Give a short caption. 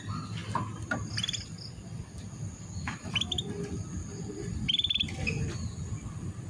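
Female canary calling.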